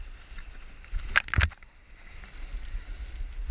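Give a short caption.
Wind rumbling on a moving action camera's microphone during a run down a groomed snow slope, over the hiss of edges scraping across the snow.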